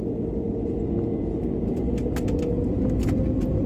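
Jet airliner taxiing, heard from inside the cabin: a loud, steady rumble with an engine hum that rises slightly partway through, and a few light clicks in the second half.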